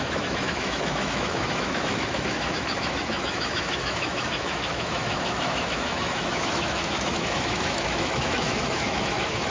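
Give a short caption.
O gauge three-rail model trains running on metal track: a steady, dense whir and rattle of electric locomotive motors and wheels.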